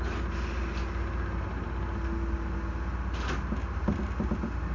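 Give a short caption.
Keisei electric commuter train picking up speed, heard from just behind the driver's cab.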